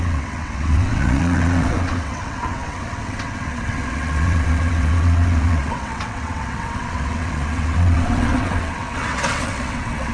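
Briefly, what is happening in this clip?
Toyota Land Cruiser 80-series engine crawling over boulders, swelling in about five short bursts of throttle with idle in between.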